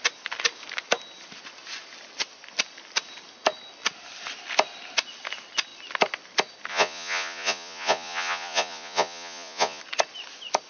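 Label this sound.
chopping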